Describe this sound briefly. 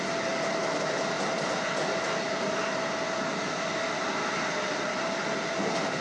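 JR Hokkaido 711 series electric train running, heard from the driver's cab.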